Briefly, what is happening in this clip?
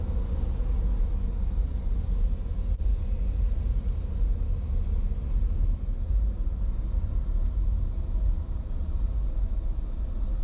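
A 2004 Honda Accord moving slowly, heard from inside the cabin.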